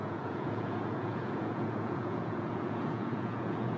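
Steady road noise inside the cabin of a moving car: an even drone of tyres and engine.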